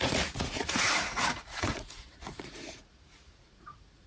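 A VHS cassette being handled and turned over as it comes out of its case: sharp plastic clicks and rustling scrapes over the first two seconds, thinning to a few small taps.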